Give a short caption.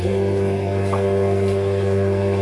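A steady low mechanical hum of several fixed pitches.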